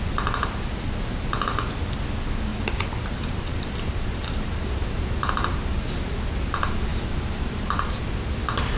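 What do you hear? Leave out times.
Computer mouse clicking.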